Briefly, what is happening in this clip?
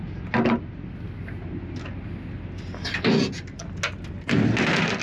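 Side compartment doors on a weight-transfer pulling sled being handled and shut: a string of knocks and clunks.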